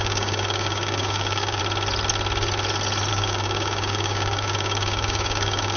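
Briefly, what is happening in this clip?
Steady machine-like hum with constant thin high whines over a light hiss, broken by a few faint clicks. The film is silent, so this is not the sound of the trains in the picture.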